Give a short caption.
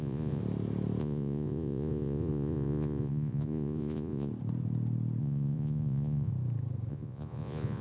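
Suzuki Gixxer single-cylinder motorcycle engine through an aftermarket Yoshimura exhaust, ridden on the road. The engine revs climb and drop as it shifts through the gears.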